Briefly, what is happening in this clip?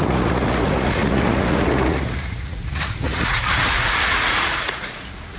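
Wind buffeting a helmet camera's microphone and skis hissing over packed snow at speed.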